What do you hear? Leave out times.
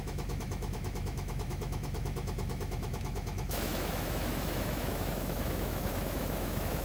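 Heavy-duty pneumatic impact wrench hammering on the lug nuts of a semi truck's front wheel as they are loosened for a tire change.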